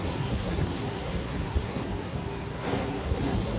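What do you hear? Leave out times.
A steady rushing noise with a heavy, uneven rumble at the low end.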